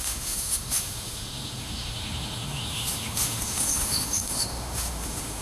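Outdoor park ambience: a few irregular crackling steps on dry, leaf-strewn ground, with faint high bird chirps and a short trill in the middle over a low steady background rumble.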